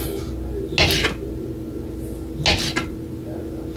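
Kitchen knife cutting through smoked sausage and striking a plastic chopping board: two sharp knocks about a second and a half apart.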